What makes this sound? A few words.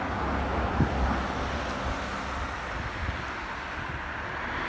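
wind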